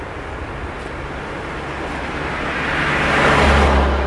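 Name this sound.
traffic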